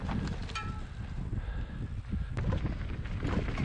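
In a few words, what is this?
wind noise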